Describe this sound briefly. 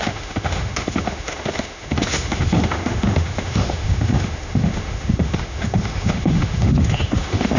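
Hoofbeats of a two-year-old buckskin Quarter Horse mare loping on soft dirt.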